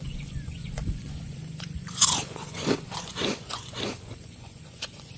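A person biting and chewing crunchy deep-fried street food close to the microphone: a run of about five loud crunches in the middle, then a single sharp click near the end.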